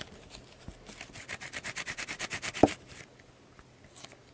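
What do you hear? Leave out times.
Fuchsia Sbabam Softy Melmito slime being kneaded and stretched by hand: scattered soft clicks and small pops.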